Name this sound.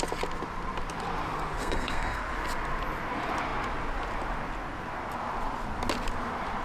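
plastic clips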